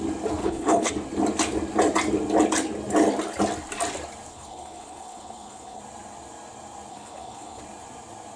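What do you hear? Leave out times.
Rubber plunger worked in a toilet bowl to check that a clogged drain is clear.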